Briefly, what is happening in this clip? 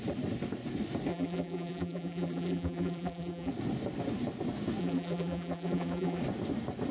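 A Robert Stephenson & Hawthorns 0-6-0 saddle-tank steam locomotive running along the line, heard close from its side.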